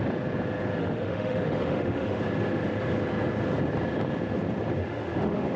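A car ferry's engines run steadily under wind buffeting the microphone, with a faint steady hum. The sound cuts off abruptly just before the end.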